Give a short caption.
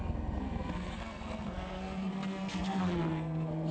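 Turbocharged World Rally Cars, among them a Subaru Impreza WRC, passing one after another at racing speed on a tarmac stage, engines pulling hard and changing pitch in steps through gear changes. Several cars go by, each pass swelling loud for a moment.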